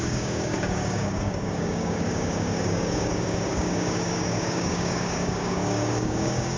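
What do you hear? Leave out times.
Street stock race car's engine heard from inside the cockpit, its pitch climbing under throttle and dropping off again in a repeating cycle as it lifts and accelerates around a dirt oval.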